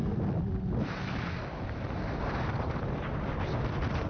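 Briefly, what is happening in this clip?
Wind rushing over the microphone of a moving motorcycle, mixed with the bike's engine running.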